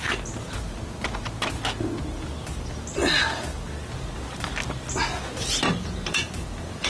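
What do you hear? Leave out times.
Scattered sharp metallic clicks and clinks of a 3D-printed aluminum socket and a long-handled wrench working a car's lug nut, as a nut torqued to 120 lb-ft is loosened.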